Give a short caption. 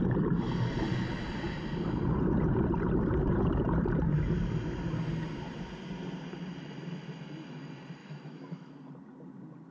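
Scuba diver breathing through a regulator underwater: hissing inhalations alternating with exhalations bubbling out of the exhaust, several slow breaths.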